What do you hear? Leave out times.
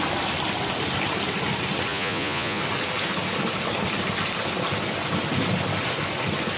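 Heavy rain pouring down onto concrete ground, with rainwater running across it: a steady, dense hiss.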